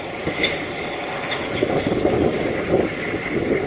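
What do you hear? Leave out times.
Class 742 diesel shunting locomotive running steadily at a standstill, heard across the yard, with a few faint metallic clicks.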